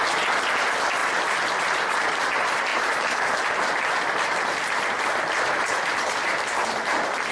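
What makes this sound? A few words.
applause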